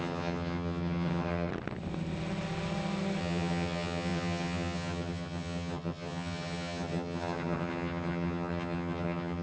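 DJI Phantom quadcopter's motors and propellers humming steadily in flight, with wind noise on the microphone. A higher whine of stacked tones comes in about one and a half seconds in and drops away about seven seconds in, as the motor speed changes.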